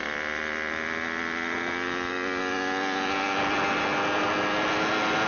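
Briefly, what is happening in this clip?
Small two-stroke motorized-bicycle engine with a Suzuki RM80 expansion-chamber exhaust and carburetor, run flat out for a top-speed run.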